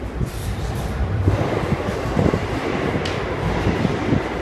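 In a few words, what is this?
tunnel ambience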